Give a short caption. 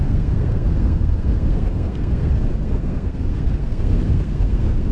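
Strong wind buffeting a GoPro's microphone on a fast bicycle descent: loud, steady wind noise, heaviest in the low end.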